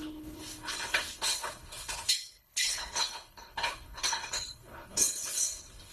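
Steel chain clinking and rattling as it is handled, a run of sharp metallic chinks with a short lull about two and a half seconds in.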